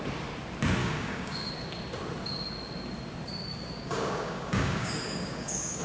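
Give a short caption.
Basketball bouncing on a gym floor during play, a few echoing thuds, with several short high squeaks over the hall's background noise.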